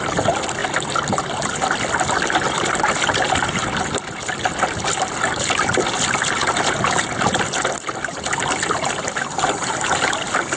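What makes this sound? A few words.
water splashing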